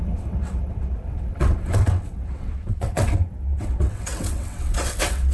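Scissors cutting open the packing tape on a cardboard shipping box, with scraping and rustling of the cardboard: a run of short irregular scrapes and knocks, the loudest near the end.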